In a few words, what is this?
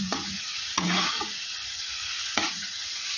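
frying pan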